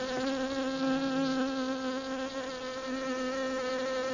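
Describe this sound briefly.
A honeybee buzzing steadily and close up, one even drone with a slight waver in pitch.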